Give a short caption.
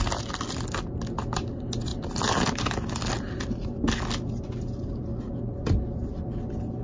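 Foil wrapper of a baseball card pack crinkling and tearing open.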